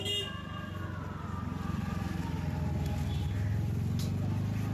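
Motorcycle engine running close by, its low pulsing note growing louder over the first few seconds and then holding steady. A short high-pitched beep sounds right at the start.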